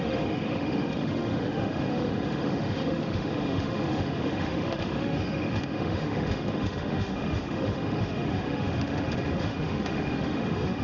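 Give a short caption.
Airbus A319 cabin noise during take-off: the jet engines run steadily at take-off power, with a dense low rumble and a faint high whine.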